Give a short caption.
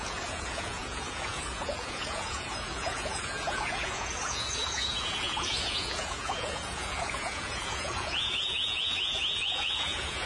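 Outdoor ambience: a steady hiss like running water, with bird chirps.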